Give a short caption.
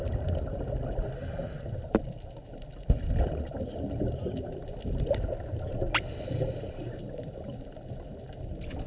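Muffled underwater noise heard through a GoPro's waterproof housing.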